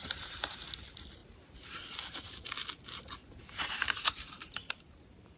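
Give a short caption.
Canoe paddle strokes in water: irregular splashing and dripping.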